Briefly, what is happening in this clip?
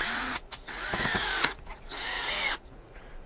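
Cordless drill run in a series of short bursts, its motor winding up and back down with each trigger pull as it works into the pine frame's X brace.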